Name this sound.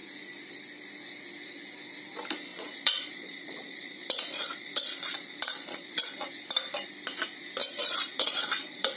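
spoon and pot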